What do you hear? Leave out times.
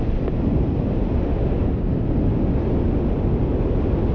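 Wind buffeting the camera's microphone as the skydiver descends under a parachute canopy, making a loud, steady rush.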